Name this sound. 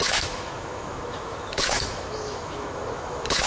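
airsoft pistol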